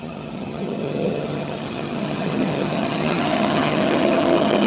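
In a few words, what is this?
train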